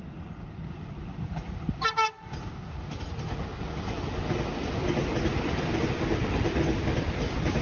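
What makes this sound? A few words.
electric train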